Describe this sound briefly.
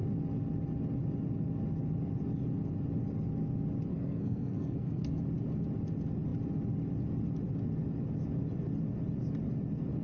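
Cabin noise in an Airbus A330-900neo, heard beside the wing: the steady drone of its Rolls-Royce Trent 7000 turbofans and rushing airflow, with a few constant hum tones running through it.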